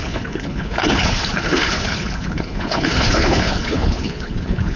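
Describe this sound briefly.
A hooked Asian carp splashing and thrashing at the surface near the bank.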